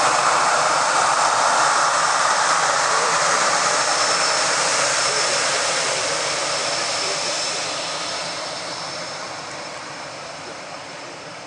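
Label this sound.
jet engine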